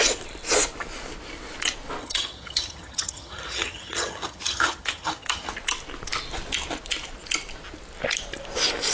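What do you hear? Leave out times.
Close-miked chewing and biting of saucy braised pork belly: wet mouth clicks and smacks, with a few louder bites scattered through.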